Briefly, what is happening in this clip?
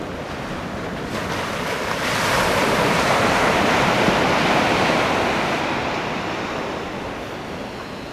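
Ocean surf breaking on a sandy beach.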